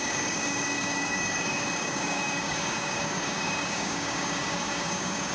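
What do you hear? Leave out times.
Boeing 747 cargo jet's engines running at taxi power: steady jet noise with several high, steady whine tones over a low hum.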